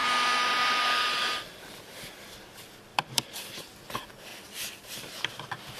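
A loud, steady, blower-like hiss with a faint whine lasts about a second and a half and then cuts off. After it come scattered light clicks and knocks as a thick battery cable and its lug are handled and fitted into a plastic battery box.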